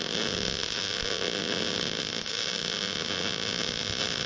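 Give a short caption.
Electric arc welding.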